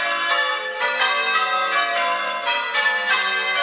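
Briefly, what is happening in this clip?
Church tower bells being rung in change ringing.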